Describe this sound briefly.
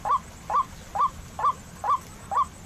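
Recorded white-breasted waterhen calls played as a bird lure.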